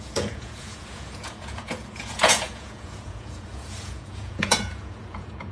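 A few separate knocks and clatters of kitchen utensils and containers being handled on a counter, the loudest about two and a half seconds in.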